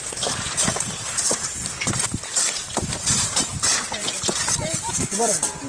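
Iron bar being driven into hard, stony soil: irregular sharp knocks, several seconds of strikes. Voices come in near the end.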